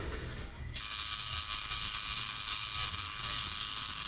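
Electric tattoo machine switched on about half a second in, then running with a steady, high-pitched buzz as the tattoo is started.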